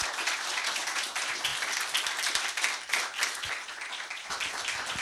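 Audience applauding, faint: many hands clapping in a dense, even patter.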